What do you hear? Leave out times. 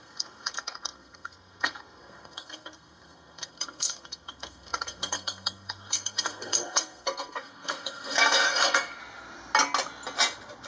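Irregular metallic clicks, clinks and knocks as hand tools and stainless steel exhaust pipes are handled while the header and collector are fitted.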